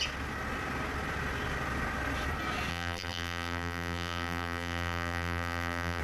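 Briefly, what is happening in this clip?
Tata Hitachi EX110 crawler excavator's diesel engine running steadily as the machine drives down off a flatbed trailer on its steel tracks.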